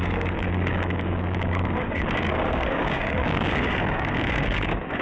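Car engine and road noise heard inside the cabin through a dashcam microphone: a steady low engine hum for the first half that then turns rougher and uneven.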